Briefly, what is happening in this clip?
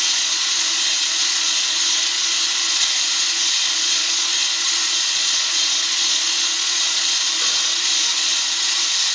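Small electric motor of a model drawbridge running steadily as it lowers the deck, an even whirring whine.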